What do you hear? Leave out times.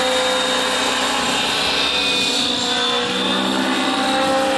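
Align T-Rex 600E Pro electric RC helicopter in flight overhead.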